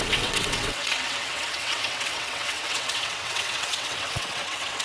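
Onions and ginger-garlic paste sizzling in hot oil in a wok: a faint, steady fry with fine crackles, with a short knock right at the start.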